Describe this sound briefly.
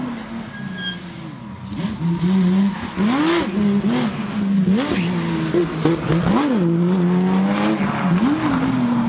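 Porsche 911 GT3 rally car's flat-six engine at full stage pace. Its pitch swoops up and down again and again as the car accelerates, lifts off and changes gear.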